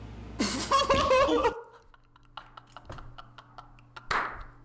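A brief loud vocal cry, then soft laughing over a run of small sharp clicks, with one sharp knock about four seconds in.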